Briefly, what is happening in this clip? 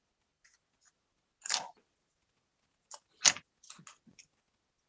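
Scattered short crackles and clicks from handling fly-tying tools and materials at the vise, heard over a video call.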